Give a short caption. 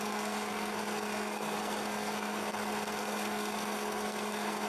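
Gold 'N Hot Elite bonnet hair dryer running on its low fan and low heat settings: a steady rush of air over a constant low motor hum.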